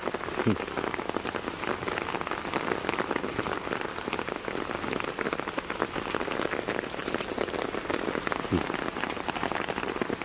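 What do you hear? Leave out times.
Steady heavy rain falling, with many sharp ticks of individual drops striking nearby surfaces.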